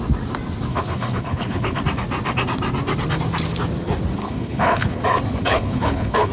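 Large 90-pound dog panting: quick, faint breaths at first, then stronger breaths about two a second near the end.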